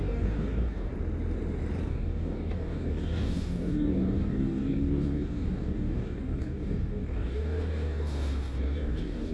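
Superbike engine running on the move, with a steady low rumble. The engine note climbs near the end as it revs up.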